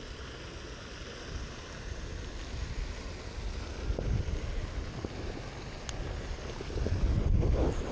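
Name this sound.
wind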